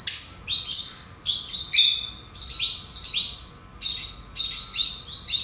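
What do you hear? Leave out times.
Lutino rosy-faced lovebirds chattering.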